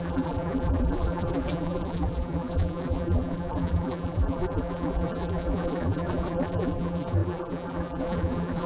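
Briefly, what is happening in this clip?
Steady rain on the roof and windshield of a moving car, mixed with a low tyre and road rumble, heard from inside the cabin.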